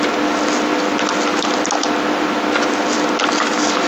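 Computer keyboard being typed on: a quiet run of about ten irregular keystrokes, starting about a second in.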